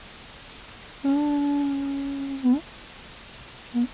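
A woman humming a single steady note with closed lips, a thinking "hmm" lasting about a second and a half that lifts briefly in pitch as it ends; a very short second hum follows near the end.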